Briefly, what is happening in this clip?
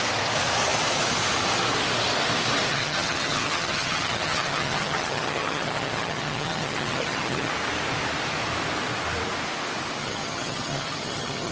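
A steady, loud rushing hiss that slowly grows softer.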